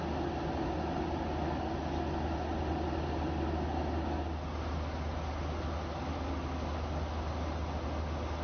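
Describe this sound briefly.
Steady cabin noise inside a Boeing 737-800 airliner.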